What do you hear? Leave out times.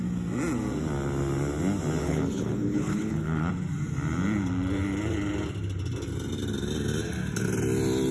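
Motocross dirt bikes revving around a dirt track, engine pitch climbing and dropping again and again as the riders work through the gears.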